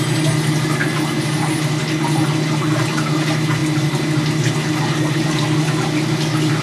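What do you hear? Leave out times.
Water spraying and splashing steadily from irrigation drippers on a pressurised pipe, falling onto the test rig below, with a steady low hum underneath.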